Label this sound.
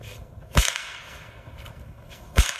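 whip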